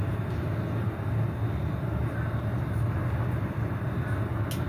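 Steady low hum of background noise, with a few faint clicks.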